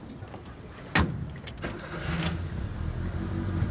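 A car door shuts with a sharp thud about a second in. Then a car engine starts and runs with a steady low hum.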